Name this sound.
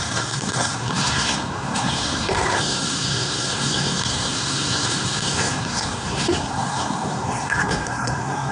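frying food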